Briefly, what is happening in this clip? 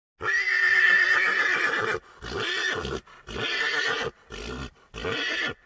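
A horse neighing.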